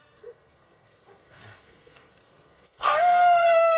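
A farm animal's loud, long call that starts suddenly about three seconds in and holds a steady pitch. Faint high chirps come before it.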